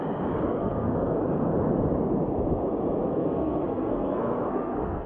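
Surf washing over a rocky reef flat close to the microphone: a loud, steady rushing of water that swells in at the start and eases off near the end.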